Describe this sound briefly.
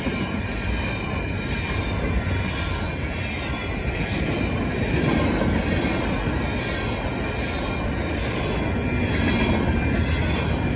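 Freight cars of a fast Canadian Pacific train rolling past: a steady rumble of steel wheels on rail with a clatter of wheels over rail joints and a thin, steady high squeal.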